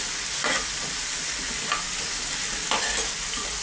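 Potato rolls deep-frying in oil in a metal wok, a faint steady sizzle. A slotted spoon turning the pieces clicks against them or the pan three times.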